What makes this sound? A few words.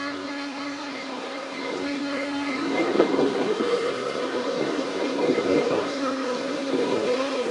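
travel hoist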